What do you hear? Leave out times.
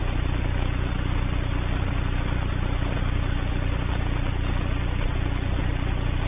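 Van's RV-14 light aircraft's piston engine running at low taxi power, a steady drone.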